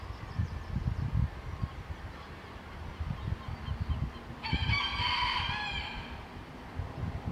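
A rooster crowing once: a single crow of about a second and a half, starting a little past halfway through.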